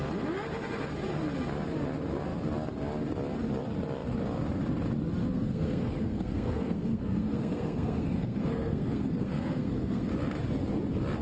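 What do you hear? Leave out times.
Several motorcycle engines running close by in a crowd and being revved, with pitch rising and falling on each rev over a constant engine rumble.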